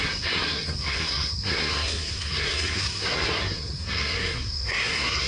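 A person breathing hard through a climb, each loud breath in or out coming about once a second. A steady, thin high-pitched tone sounds throughout.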